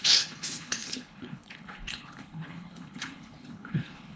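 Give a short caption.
Close-up eating sounds of a seafood boil meal.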